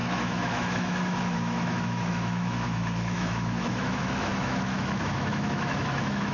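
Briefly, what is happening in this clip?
Classic Aston Martin DB5's straight-six engine running at a low, steady idle as the car creeps along at walking pace.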